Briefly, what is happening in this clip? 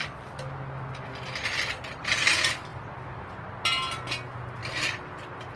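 Ratchet wrench and hand tools working on a car: irregular metallic clicks and scrapes, with short runs of rapid clicking, over a steady low hum.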